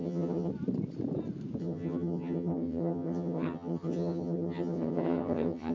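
A pair of driving ponies' hooves beating on turf and a marathon carriage's wheels rattling as it is driven at speed through the obstacle, a dense steady clatter, with voices calling over it.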